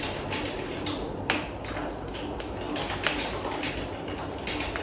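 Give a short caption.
Stylus riding the silent groove between tracks on a vinyl LP.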